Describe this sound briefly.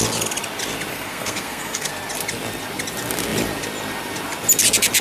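Ruby-throated hummingbirds around busy feeders giving short, high, squeaky chips and twittering chatter, scattered throughout, with one louder burst of chatter late on.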